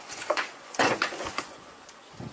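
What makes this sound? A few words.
bird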